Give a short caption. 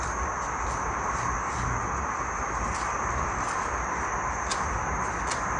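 Pruning shears snipping pine shoots now and then, as faint sharp clicks, over a steady high-pitched insect chirring.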